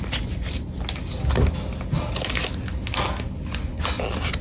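Pokémon trading cards handled and shuffled between the hands: soft card slides and scattered light clicks, one sharper click about one and a half seconds in.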